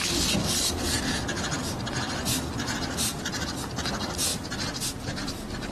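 Felt-tip marker dabbing dots onto paper one at a time, faint short strokes at irregular spacing, after a rustle of a paper sheet being handled in the first second.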